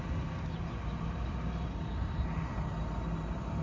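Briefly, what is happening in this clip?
Heavy diesel engine running steadily: a low, even drone with no change in speed.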